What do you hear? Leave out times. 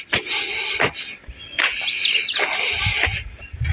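Footsteps on concrete steps.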